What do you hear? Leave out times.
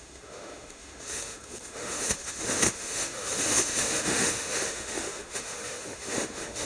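Footsteps through tall dry grass, the stalks swishing and crackling against the legs.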